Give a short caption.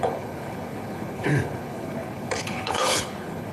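Metal ladle clinking and scraping against a steel stockpot and serving bowl as stew is ladled out: scattered light knocks and clinks.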